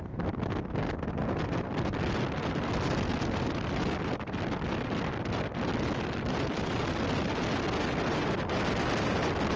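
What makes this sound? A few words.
wind noise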